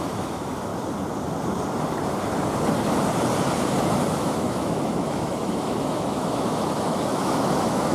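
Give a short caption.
Ocean surf breaking steadily on the beach, swelling and easing.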